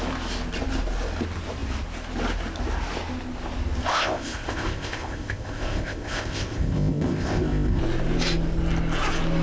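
Cloth rustling and zippers scraping as hands rummage through fabric school backpacks, in short irregular strokes. A steady low hum runs underneath and grows a little louder near the end.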